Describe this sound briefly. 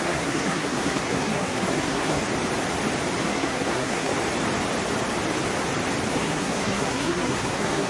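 Waterfall: a steady, even rush of falling water that does not change.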